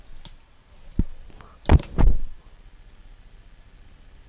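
Four short knocks, the two loudest about two seconds in and a quarter of a second apart, then little else.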